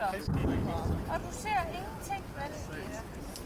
Cannon shooting for Queen’s anniversary in the bakckground, at regular, slow rate. Tourists and locals pass by on new sliding bridge, by feet or bicycle. One can hear tourist boat at the end.
Tirs de canons pour l’anniversaire de la reine, à interval régulier. Toursites et locaux passent sur le pont, à pied et en vélo. On peut entendre un bateau de touriste sur la fin.
København, Denmark